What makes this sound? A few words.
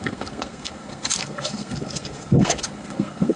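electric screwdriver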